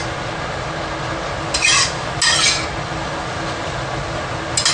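Spatula scraping and clattering against a stainless steel wok and bowl as tomato sauce is scooped across, in three short bouts: about two seconds in, again half a second later (the loudest), and near the end.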